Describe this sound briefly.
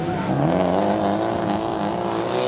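Rally car engine revving hard at speed on a gravel stage, its pitch climbing and dropping several times with gear changes and lifts.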